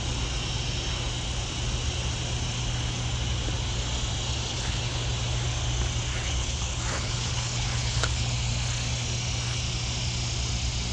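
Evening chorus of crickets: a steady high-pitched trilling, with a low steady hum underneath.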